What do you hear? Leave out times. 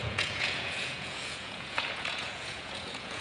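Ice hockey play.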